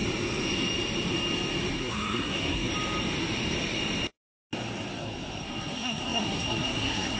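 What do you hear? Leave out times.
Jet aircraft noise: a steady rush with a high, even whine.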